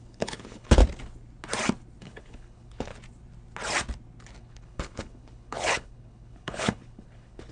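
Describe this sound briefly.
Cardboard boxes of trading cards being handled and set down on a desk.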